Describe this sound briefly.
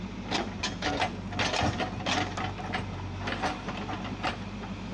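JCB 3DX backhoe loader's diesel engine running steadily while the backhoe arm digs.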